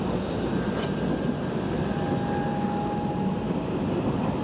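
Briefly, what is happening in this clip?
Tobu Spacia limited express train running at speed, heard from inside the passenger car: a steady rumble of wheels on rail.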